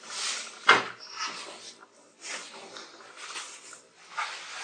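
Footsteps scuffing and clothing rustling as a person edges through a doorway, with one sharp knock about a second in.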